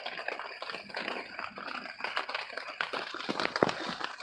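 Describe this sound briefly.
Rain pattering on a greenhouse cover: a dense, even spread of many small drop ticks.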